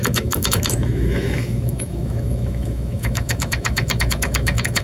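Rapid, even light clicking, about nine clicks a second, as the RC car's wheel hub and drivetrain are turned by hand. It comes in two runs, the second starting about three seconds in.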